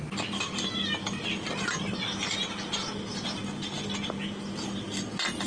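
A dog licking the last crumbs from a stainless steel food bowl and nudging the bowl across the floor into a corner: scattered clinks and taps of the metal bowl, with one louder knock near the end.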